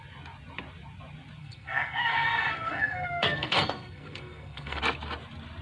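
A rooster crows once, about one and a half seconds in, for about a second and a half, its pitch falling at the end. Two sharp clicks follow just after it, the loudest sounds here, with a few fainter clicks later over a steady low hum.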